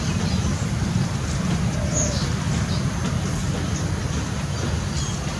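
Outdoor ambience: a steady low rumble, with a few faint, short high chirps now and then.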